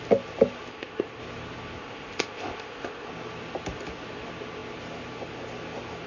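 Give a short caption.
Soft knocks and taps of noodles and dishes being handled: cooked noodles being moved from a red plastic bowl into a glass bowl of Alfredo sauce.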